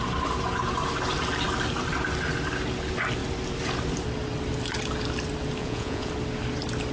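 Soup broth ladled from a pot and poured into a bowl of rice noodles: a soft trickle and splash of liquid, with a couple of light clinks about three and four and a half seconds in, over a steady low hum.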